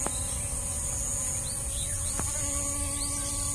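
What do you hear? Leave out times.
Honeybees buzzing in flight close by: a low, steady wingbeat hum that comes and goes, over a constant high-pitched insect shrill with a few soft clicks.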